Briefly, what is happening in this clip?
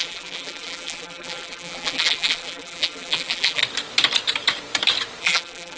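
Computer keyboard typing: faint, irregular keystrokes, some single and some in quick runs.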